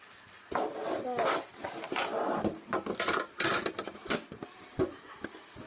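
Foil Pokémon booster-pack wrapper crinkling and tearing as it is ripped open by hand, a dense run of sharp crackles that thins out near the end as the cards are slid out.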